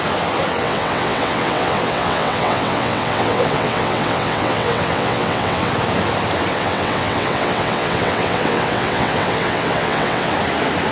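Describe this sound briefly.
Shallow rocky stream rushing over stones.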